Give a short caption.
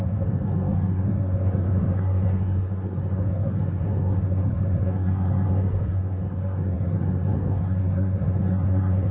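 Ferry's engine running steadily under way.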